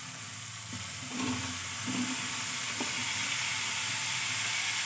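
Cubed zucchini dropped into a hot kadhai of fried onion-and-spice masala, setting off a steady sizzle that swells about a second in.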